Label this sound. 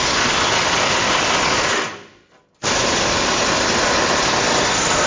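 air ratchet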